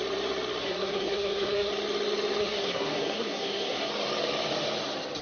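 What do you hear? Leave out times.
Mahindra SX90 backhoe loader's diesel engine running steadily under load while pushing sand with its front bucket.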